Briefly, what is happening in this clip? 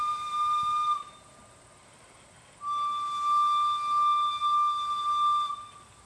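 Steam whistle of the 2-2-2 replica locomotive John Molson blowing one steady note.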